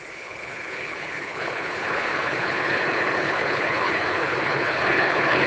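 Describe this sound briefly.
Jet engines of a Hawker Siddeley Trident airliner spooling up before takeoff.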